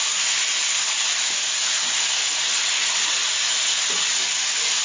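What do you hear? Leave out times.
Marinated chicken sizzling in hot oil in an iron kadai. The sizzle sets in loud as the chicken goes into the pan and keeps up steadily, with a wooden spatula stirring and scraping now and then.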